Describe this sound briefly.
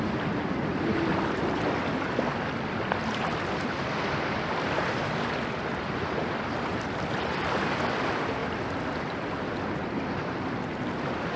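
Steady rushing noise of wind and river water, rising and falling gently, with a faint low drone from a distant inland cargo ship's engine that wavers slightly in pitch.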